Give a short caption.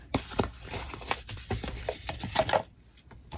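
Makeup brushes and products being handled and rummaged through.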